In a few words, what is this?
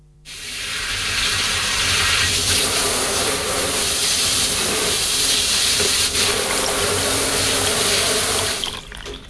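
running water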